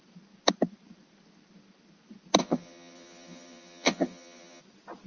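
Computer mouse button clicked three times, a second or two apart, each a quick press-and-release double click, with a fainter click near the end.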